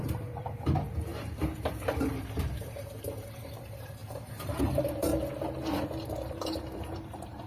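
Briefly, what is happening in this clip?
Metal kettle and teapot clinking and knocking as they are handled and set down on a sheet-metal stove top, in scattered strikes.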